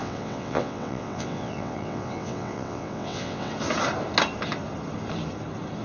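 Katana handling and cutting: two brief swishes, each followed by a sharp click, with a few smaller clicks after the second, as the blade is swung and returned to its scabbard.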